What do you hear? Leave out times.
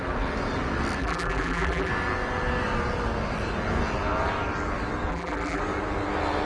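Vintage two-stroke racing snowmobile engines running hard on an ice course, their pitch rising and falling as the sleds accelerate and back off through the turns.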